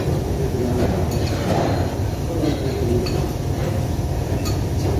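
Spoons clinking against bowls a few times over a steady low rumble.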